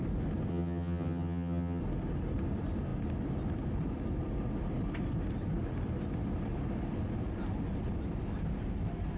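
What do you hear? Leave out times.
Airbus A320 cabin noise during the landing rollout: a loud, steady rumble of the engines and the wheels on the runway, heard from inside the cabin.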